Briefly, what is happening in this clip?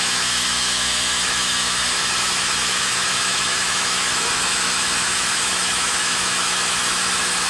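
DeWalt DCF890 cordless impact wrench hammering without a break in reverse, backing a 6-inch lag bolt out of wood under heavy load. The hammering holds at a steady level and pitch throughout.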